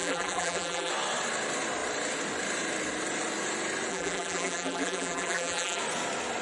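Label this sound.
motorcycle engine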